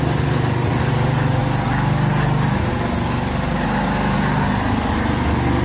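A small engine or motor running steadily with a low, even hum.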